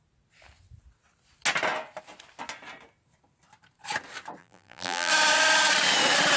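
Bosch cordless drill with a hole saw cutting into a thin tin cookie-box lid: two short bursts, then about three seconds of continuous grinding and screeching metal that stops suddenly near the end.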